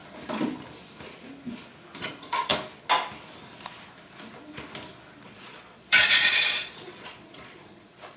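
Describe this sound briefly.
A dog eating from its food bowl: a string of clinks and knocks as the bowl clatters in its metal stand.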